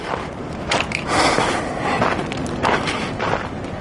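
Hiker's footsteps on a stony dirt trail, at a walking pace, with a few sharper clicks of stones underfoot.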